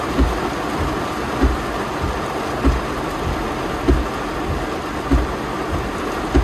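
Windshield wipers running continuously in heavy rain, heard from inside the car: a low thump about every second and a quarter as each wiper stroke turns, over the steady hiss of rain on the windshield.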